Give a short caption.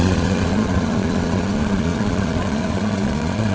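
Caterpillar D6R XL bulldozer's diesel engine running under changing load, its pitch sagging and recovering several times, with a higher whine rising and falling along with it.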